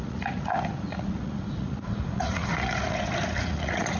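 A few drips and small taps as wet China grass strands go into a plastic bowl, then, about halfway in, water starts pouring into the bowl in a steady stream.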